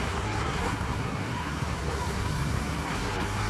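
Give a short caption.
Ford F450's 7.3-litre V8 diesel engine running steadily at a fairly even speed.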